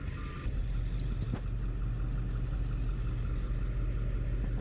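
Ambulance engine running with a steady low rumble as the vehicle moves off, with one short high reversing beep in the first second. The sound cuts off abruptly just before the end.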